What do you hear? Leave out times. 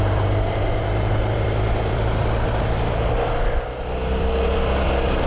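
Motorcycle engine running at road speed with steady wind noise rushing past.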